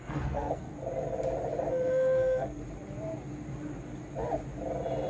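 Dove cooing: a short note, a long drawn-out coo and a brief closing note, heard twice about four seconds apart.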